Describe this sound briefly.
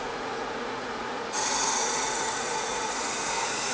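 Vertical milling machine spindle turning a half-inch solid carbide end mill at 1300 RPM, taking a light skim cut through a solid-state drive's circuit board and epoxy-covered chips. A steady gritty cutting hiss runs over the spindle's hum.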